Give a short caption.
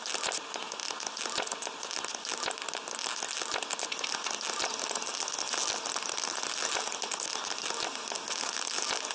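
Paper pages of hand-drawn flipbooks riffling off a thumb: a dense, rapid run of small paper ticks and flutters.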